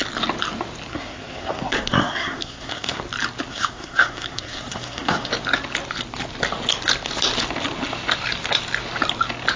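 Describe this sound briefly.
A person chewing and biting crispy fried food, giving irregular wet clicks and crunches.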